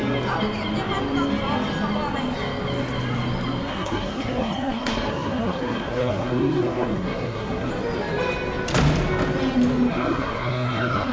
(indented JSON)
{
  "title": "Porto, Portugal - Guitarist in the street",
  "date": "2016-08-22 17:19:00",
  "description": "Man playing guitar in the street, Porto, Portugal, Zoom H6",
  "latitude": "41.14",
  "longitude": "-8.62",
  "altitude": "42",
  "timezone": "Europe/Lisbon"
}